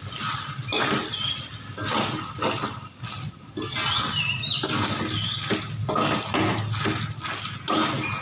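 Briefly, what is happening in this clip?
Wooden spatula stirring and tossing fried flat rice noodles in an aluminium wok, scraping and knocking against the metal over a steady sizzle.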